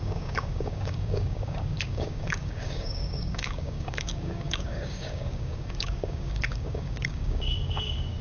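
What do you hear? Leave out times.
Close-miked mukbang eating sounds: chewing a mouthful of spicy fried rice, with irregular sharp wet mouth clicks and crunches over a low steady hum.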